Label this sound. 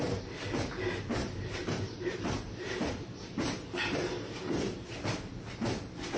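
footfalls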